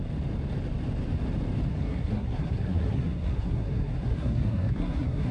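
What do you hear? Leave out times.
BMW G310R's single-cylinder engine running under way, with a dense low rumble.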